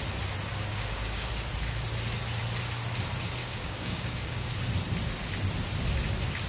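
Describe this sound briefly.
Heavy thunderstorm rain falling steadily, with scattered sharper drop hits.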